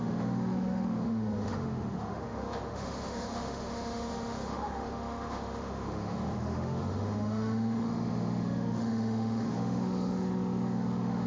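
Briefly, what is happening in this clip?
Pettibone mobile crane's engine running steadily.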